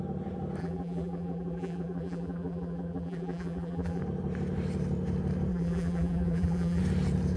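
BMW F80 M3's twin-turbo inline-six idling steadily, with a low even hum that slowly grows louder.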